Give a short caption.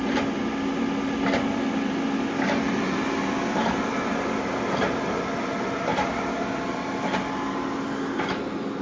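Vemag Robot 500 vacuum stuffer running with a steady electric hum.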